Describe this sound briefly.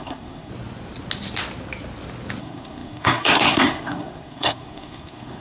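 Small objects being handled, heard as light clicks and taps.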